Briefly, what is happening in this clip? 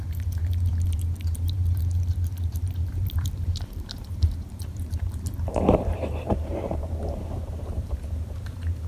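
A cat chewing and licking chunks of wet food from a stainless steel bowl.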